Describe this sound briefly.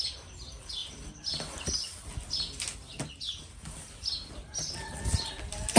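Rustling and crackling of hair as a macaque picks through it with its fingers during grooming, close to the microphone, with a run of short high ticks throughout.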